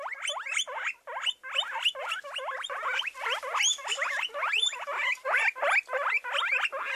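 Guinea pigs squeaking: a rapid run of short, rising squeaks, about four a second, with one louder, higher squeak midway.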